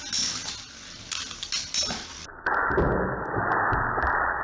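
Spinning metal Beyblade tops clinking and scraping against each other and the plastic stadium, in scattered sharp knocks. About two and a half seconds in, the clatter turns louder, duller and deeper.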